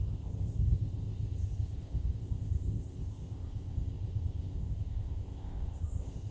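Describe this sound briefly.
Outdoor field ambience: a steady low rumble with short, high bird chirps scattered throughout.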